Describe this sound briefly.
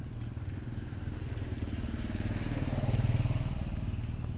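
Motor scooter passing close by.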